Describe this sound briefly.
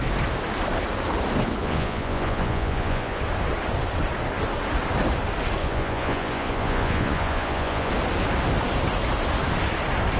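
River water rushing steadily and loudly around the raft, with wind noise rumbling on the microphone.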